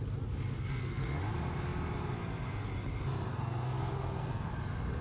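Ski-Doo Summit snowmobile engine running at low speed, rising in pitch as it accelerates about four and a half seconds in.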